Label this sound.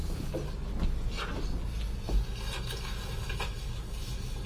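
handling noise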